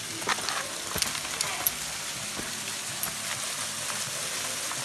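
Small waterfall splashing into a rock pool: a steady hiss of falling water, with a few faint clicks and knocks in the first two seconds.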